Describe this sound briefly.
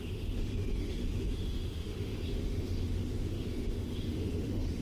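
Many birds singing, a continuous scatter of short high chirps and trills, over a steady low rumble.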